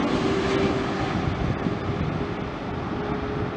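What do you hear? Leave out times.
Boeing 777-300ER's twin GE90 turbofans on landing approach.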